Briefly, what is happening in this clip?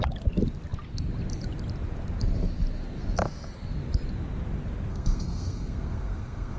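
Pool water sloshing around an action camera at the surface.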